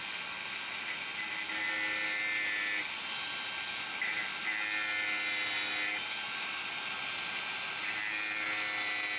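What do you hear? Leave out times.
Makita DGA504 18 V cordless angle grinder with a 115 mm cutting disc running steadily.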